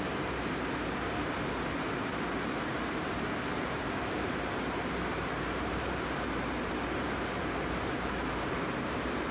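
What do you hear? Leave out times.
Automatic tunnel car wash running: a steady, even rush of water spray and wash machinery.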